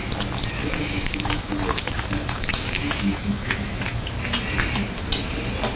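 Six-week-old serval kittens eating chopped chicken from a plate: wet chewing and smacking clicks, irregular, several a second.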